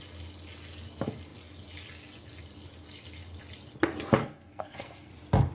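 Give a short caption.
Water poured from a plastic bottle onto the soil of a potted bonsai in a sink, a soft steady trickle as it soaks in and drains through the pot.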